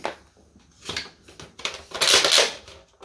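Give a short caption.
Nerf M41-A pulse rifle blaster being reloaded after a magazine dump.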